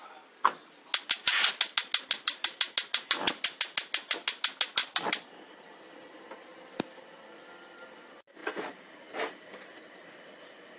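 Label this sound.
stove igniter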